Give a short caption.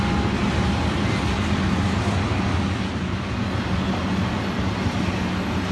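Diesel freight train passing.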